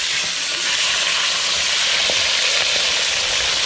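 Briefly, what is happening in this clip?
Whole fish frying in a wok of hot oil.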